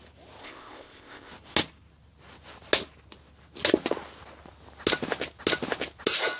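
Small hatchet chopping kindling off a wooden log round: sharp wooden knocks, a few spaced about a second apart, then quicker strikes later on. A short rustle follows near the end.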